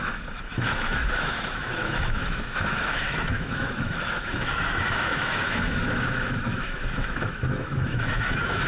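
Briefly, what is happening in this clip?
An ice canoe under way on the river: steady wind and water noise on the microphone, with a few scattered knocks.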